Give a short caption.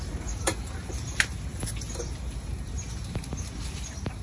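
Metal tongs clicking and scraping against a wire grill rack as grilled fish are picked up, a scattered series of sharp clicks over a steady low background noise.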